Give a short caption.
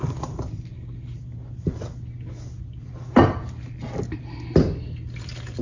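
A spoon stirring flour and water into dough in a stainless steel mixing bowl, knocking and scraping against the bowl.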